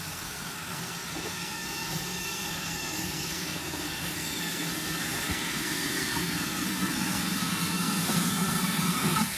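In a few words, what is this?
steam locomotive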